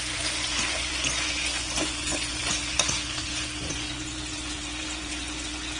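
Curried pig trotters sizzling in a stainless steel frying pan, with a spoon clinking and scraping against the pan several times in the first four seconds as the pieces are turned. A steady low hum runs underneath.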